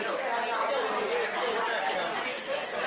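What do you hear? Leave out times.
Background chatter of several people talking in a large room.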